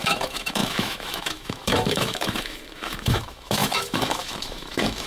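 Feet crunching and scraping through loose debris, with clinking and several sharp knocks at irregular intervals, the loudest about one and a half seconds in.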